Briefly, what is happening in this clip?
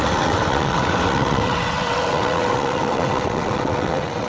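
Steady drone of a tug's diesel engine running close by, with a constant hum over a dense rushing noise that holds level throughout.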